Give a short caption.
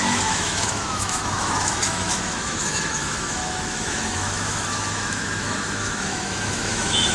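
Street traffic noise: motor tricycles and cars running past on the road, a steady mix of engine hum and road noise.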